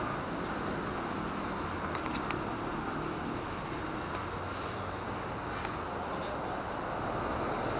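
Steady road traffic noise from a street, an even hum of vehicles with no single event standing out.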